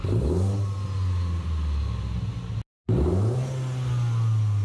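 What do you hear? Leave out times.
BMW B48 2.0-litre turbocharged four-cylinder with a large top-mount turbo, being free-revved in Park. There are a few single blips first.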